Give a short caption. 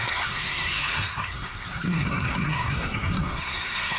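Scuba diver breathing through a regulator underwater.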